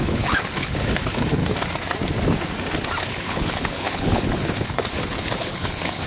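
Wind buffeting the microphone over the rush and splash of water along the hull of an RC 44 racing yacht sailing through chop, in uneven gusts.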